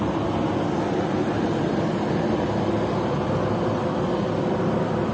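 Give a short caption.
Steady background noise of a large shop: an even hum and hiss from fans and ventilation with no separate events.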